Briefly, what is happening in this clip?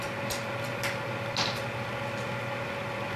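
A dog's claws clicking irregularly on a hardwood floor as it walks about.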